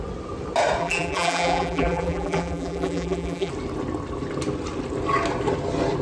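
Metal ladle and spatula clanking against an aluminium pressure cooker, with two loud clatters about half a second in, then light scrapes and clinks as the mutton is stirred through its watery gravy, which is being cooked down uncovered.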